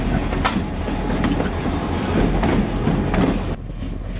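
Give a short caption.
Two CSX diesel locomotives passing close by, engines running, with wheels clicking over the rails.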